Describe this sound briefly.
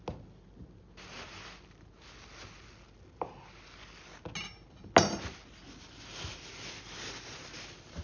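A sharp cook's knife chopping and slicing through a carrot and a sausage on a wooden butcher-block board. The blade strikes the board in a few sharp knocks.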